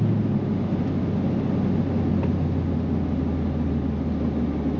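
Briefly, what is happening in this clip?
Pickup truck engine and tyre noise heard inside the cab of a 2000 Chevrolet Silverado.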